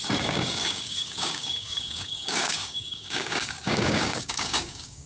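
Irregular rustling and crackling of dry leaf litter and hand-handling noise, with a faint steady high whine that fades out about two and a half seconds in; the sound cuts to silence near the end.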